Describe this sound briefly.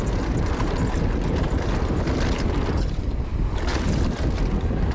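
Wind rushing over the microphone as a mountain bike descends a trail at speed.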